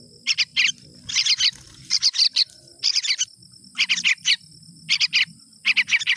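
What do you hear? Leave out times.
Two yellow-vented bulbul fledglings giving food-begging calls.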